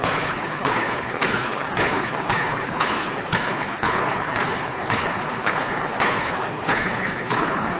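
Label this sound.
basketball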